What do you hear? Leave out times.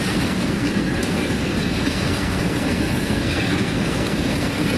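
Freight train of covered hopper and gondola cars rolling steadily past, a continuous rumble with the clatter of steel wheels on the rails.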